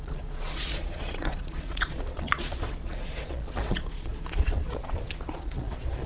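Close-miked eating: a person biting and chewing chicken, with many irregular wet mouth clicks and smacks.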